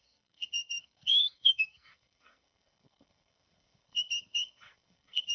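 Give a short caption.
Whistled herding commands to a working kelpie sheepdog. Short groups of quick, same-pitch pips come first.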